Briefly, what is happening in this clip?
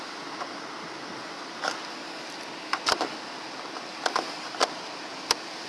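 Small sharp clicks and rustles of a plastic headlamp bulb socket being handled and twisted.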